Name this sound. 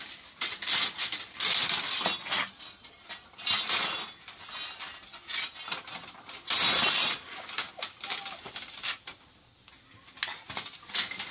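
hand tool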